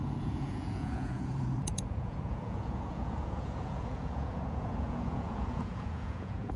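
Steady city road traffic noise, a low rumble of passing cars. Two sharp clicks come close together a little over one and a half seconds in.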